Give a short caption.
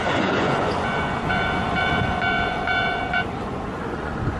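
Keio Line electric train running past over the level crossing, its wheels clacking rhythmically over the rail joints.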